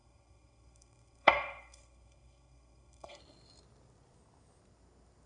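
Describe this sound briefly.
Kitchen knife cutting through a block of homemade butter and knocking on the wooden cutting board.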